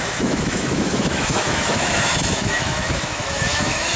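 Kart engines buzzing steadily as karts run round a wet track, mixed with an uneven low rumble of wind on the microphone.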